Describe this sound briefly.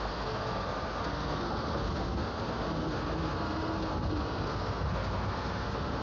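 Rain falling steadily in a thunderstorm, an even hiss of rain on surfaces.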